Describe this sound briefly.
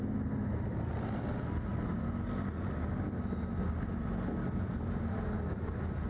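Leopard 2 tank on the move, heard from on top of the hull: its V12 diesel engine and tracks run loud and steady, the engine note rising and falling as speed changes, with a few short squeaks.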